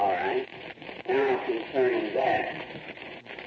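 Only speech: a man preaching, on an old recording with a steady background hiss.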